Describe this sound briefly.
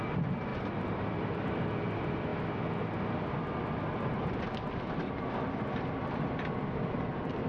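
Steady engine and road noise of a moving bus, heard from inside near the front.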